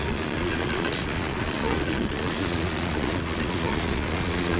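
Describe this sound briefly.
Covered hopper cars of a freight grain train rolling past on the rail bridge: a steady rumble of wheels on rail.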